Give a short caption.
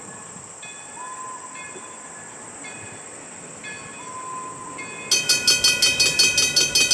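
Pere Marquette 1225, a 2-8-4 Berkshire steam locomotive, working hard as it approaches.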